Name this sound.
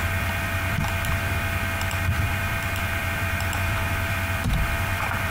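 computer mouse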